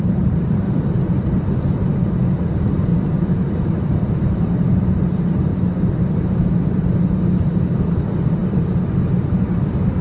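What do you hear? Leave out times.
Steady cabin noise of an Air India Boeing jet airliner in flight: the low drone of the jet engines and rushing airflow, unbroken throughout.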